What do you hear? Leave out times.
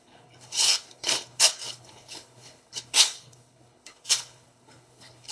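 Hand saw scraping and cutting along a plywood edge in about seven short, uneven strokes, shaving off a protruding lip.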